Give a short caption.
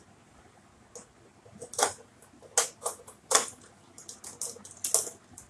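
Fluorescent tube being fitted into its batten fitting.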